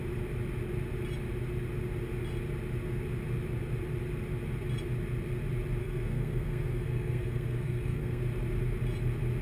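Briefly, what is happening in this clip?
Steady low drone of a workboat's engine machinery running on board: an even hum with a fainter, higher tone above it, unchanging throughout.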